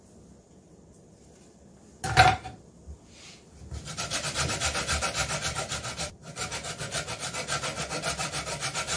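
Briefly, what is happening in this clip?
Two sharp knocks.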